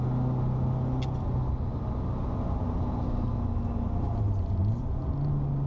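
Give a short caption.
Car engine heard from inside the cabin under hard track driving.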